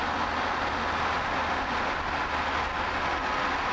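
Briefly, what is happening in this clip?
Steady road and engine noise of a car being driven, an even rushing sound without breaks.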